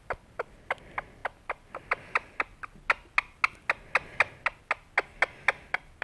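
Indian ringneck parakeet making faint, rhythmic clicks with its beak, about four a second, while its head is scratched.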